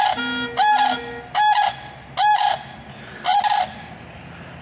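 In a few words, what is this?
crane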